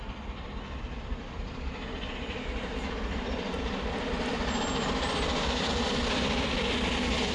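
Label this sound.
steam train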